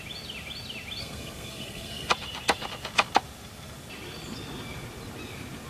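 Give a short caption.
Small birds chirping outdoors: runs of quick, falling chirps.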